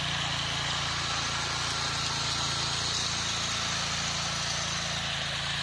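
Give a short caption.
Small air-cooled engine of a walk-behind two-wheel power tiller running steadily under load while its rotary tines churn soil.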